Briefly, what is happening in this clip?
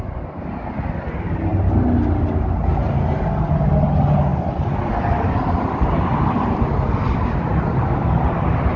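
Road traffic.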